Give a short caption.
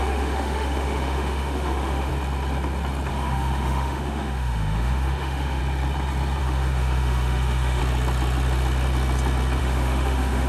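Heavy diesel earthmoving machinery running steadily, a deep engine drone with a brief waver in the low hum a few times.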